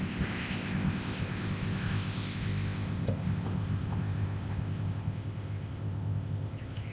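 A steady engine drone with a low hum, slowly fading toward the end.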